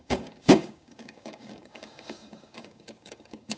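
Knocks and clicks of the Eahora Knight M1PS electric scooter's battery cover being worked back into place over the battery. Two knocks come about half a second in, the second the louder, then light clicks and rattles as it is fiddled onto its hooks.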